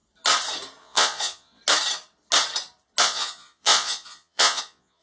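A wrecked HPM ceiling fan lies on a concrete floor, still running, and its bent blades strike the floor as it turns: eight sharp clacks, evenly spaced at about one and a half a second, each ringing briefly.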